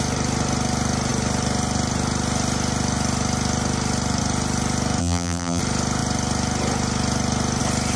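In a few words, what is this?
pressure washer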